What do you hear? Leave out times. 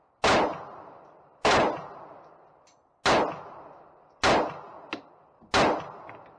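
Walther PPK/S .380 ACP pistol firing.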